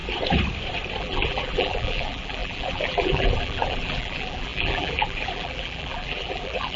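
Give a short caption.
Small garden water hole with water trickling steadily.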